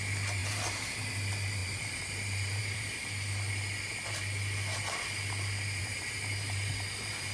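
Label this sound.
kitchen hum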